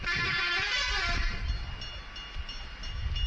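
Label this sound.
horn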